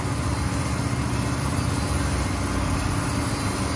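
Crankshaft grinding machine running steadily, its grinding wheel regrinding a tractor crankshaft journal under a coolant spray: a steady machine hum with the hiss of grinding.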